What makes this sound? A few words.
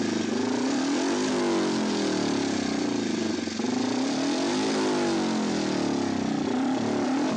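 motorcycle engine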